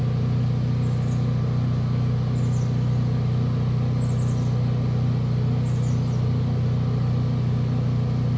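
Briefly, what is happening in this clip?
A steady low machine hum, unchanging throughout.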